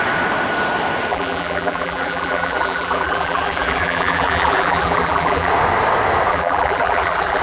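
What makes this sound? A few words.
jet engine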